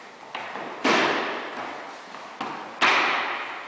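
Thuds of aikido partners being thrown and taking breakfalls onto foam mats, two loud impacts about two seconds apart, each just after a lighter one. Each impact rings on briefly in a large, echoing gym hall.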